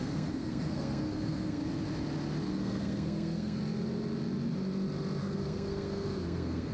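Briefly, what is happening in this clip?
Dirt modified race car's V8 engine at racing speed, heard from inside the cockpit.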